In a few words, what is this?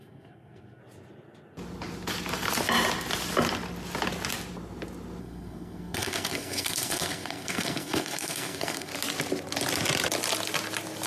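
plastic packaging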